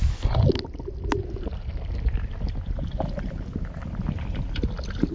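Muffled water sloshing and gurgling as picked up by a camera held under the surface, a dull low rumble with scattered small clicks and one heavy thump about half a second in.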